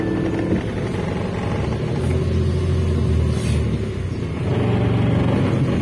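Car engine running as the car pulls away, heard from inside the cabin, growing louder for about a second near four and a half seconds in as it accelerates.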